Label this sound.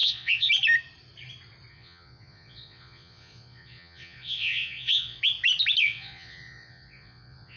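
bulbul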